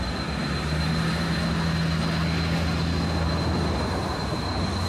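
A train rolling slowly into a rail spur, with a steady low engine hum under a noisy rumble and a thin, steady high whine.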